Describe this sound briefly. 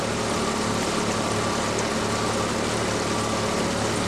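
Outboard motor of a coaching launch running at a steady pace.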